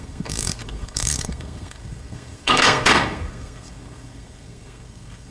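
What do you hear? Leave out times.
Loosened cam sprocket and pinion gear bolts being taken out of a Harley-Davidson Twin Cam's cam chest with a socket tool and by hand.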